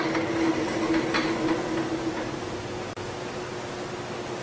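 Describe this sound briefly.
Wood lathe running with a steady hum while a hand-held turning tool cuts the spinning workpiece.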